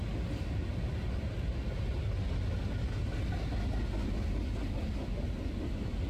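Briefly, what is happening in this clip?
Freight cars of a Canadian National manifest train rolling steadily past on an overpass: the noise of steel wheels on rail.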